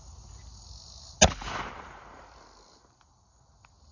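A single shot from a black-powder muzzleloading shotgun about one and a half seconds in: one sharp crack followed by a rumbling tail that fades over about a second. Crickets chirr steadily throughout.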